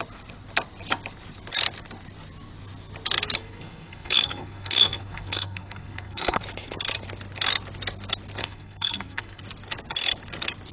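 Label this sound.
ratchet wrench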